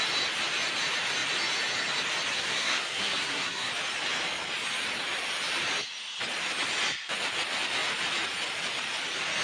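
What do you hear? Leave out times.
Handheld electric angle grinder grinding steel, a continuous harsh grinding noise.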